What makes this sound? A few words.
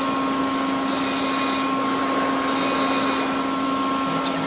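laser machine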